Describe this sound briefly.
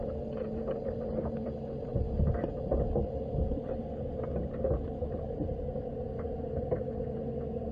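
Underwater ambience picked up by a camera in a waterproof case on a crab pot on the seabed: a steady low hum made of several tones, with scattered clicks and taps.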